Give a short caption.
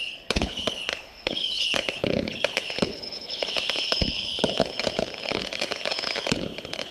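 Aerial fireworks going off in quick succession: a continuous run of bangs and crackling pops, with many short high whistles mixed in.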